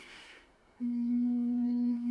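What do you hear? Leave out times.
A woman humming a slow tune in two long held phrases, each stepping down to a lower note, with a short pause between them.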